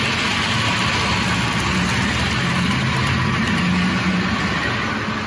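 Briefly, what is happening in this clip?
Sound decoder of a Bachmann OO-gauge Class 47 model locomotive playing a Class 47 diesel engine sound as it hauls a rake of coaches past, mixed with the rattle of the model train's wheels on the track.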